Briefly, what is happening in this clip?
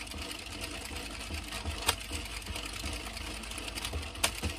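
Addi Express 22-needle circular knitting machine being hand-cranked.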